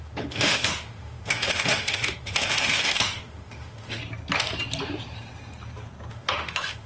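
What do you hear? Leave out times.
Industrial lockstitch sewing machine stitching pleats into terry towelling in three short bursts of rapid rattling, over the steady hum of its motor. Later come a few short sharp clicks of scissors snipping the threads.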